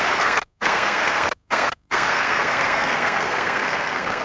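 Tennis crowd applauding steadily after a game is won. The sound cuts out completely for a split second three times, about a second in and twice near the two-second mark.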